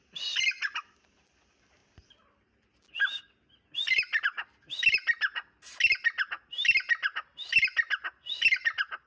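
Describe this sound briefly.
Grey francolins calling.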